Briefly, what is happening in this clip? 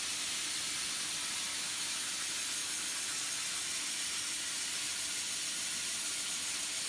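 Conveyor-fed wood resawing machine running and slicing a timber plank: a steady, loud mix of motor noise and saw hiss.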